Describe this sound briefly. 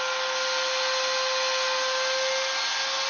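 Compact trim router running at full speed with a steady high whine as it cuts.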